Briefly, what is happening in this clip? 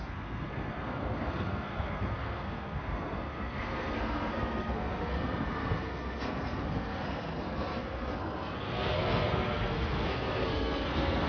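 Jet airliners' engines running as the aircraft taxi close by: a steady jet whine over a low rumble.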